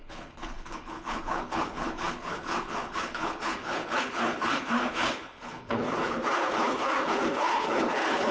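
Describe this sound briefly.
Hand saw cutting through a plywood board in quick, even back-and-forth strokes.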